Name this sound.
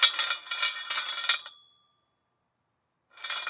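chain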